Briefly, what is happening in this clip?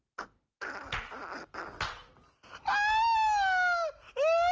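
Human voice laughing breathily.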